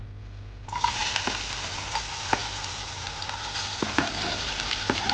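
Chopped onion hitting hot oil in a frying pan: a sudden sizzle starts about half a second in and carries on steadily, with small crackles and clicks.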